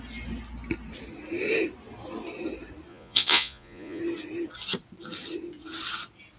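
Textured Floral thin metal cutting dies and cardstock being handled and positioned by hand: light rustling of paper and small metallic clicks, with one sharp click about three and a half seconds in.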